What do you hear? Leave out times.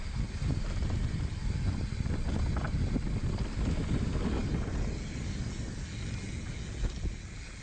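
Santa Cruz Megatower full-suspension mountain bike descending a dirt trail at speed: a steady rumble of tyres over the ground with many small rattles from the bike, and wind buffeting the microphone.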